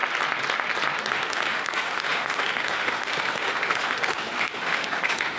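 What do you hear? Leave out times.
Audience applauding.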